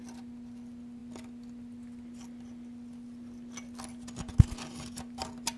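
Needle-nose pliers reaching into a freeze-plug bore in an engine block: a cluster of small metallic clicks and scrapes starting a little past halfway, with one sharp click among them, over a faint steady hum.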